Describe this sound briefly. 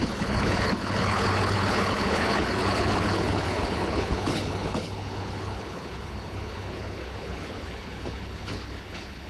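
Siemens Desiro VT642 diesel multiple unit passing close by, its underfloor diesel engine humming under the running noise of the cars, with wheels clicking sharply over rail joints.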